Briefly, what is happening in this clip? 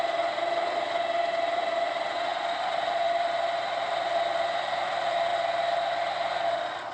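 Metal lathe starting up.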